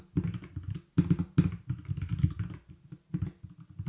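Typing on a computer keyboard: quick clusters of keystrokes with short pauses between them, thinning out near the end.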